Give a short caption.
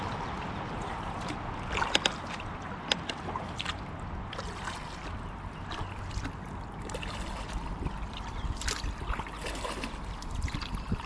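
Water splashing and dripping around a kayak moving along a slow river.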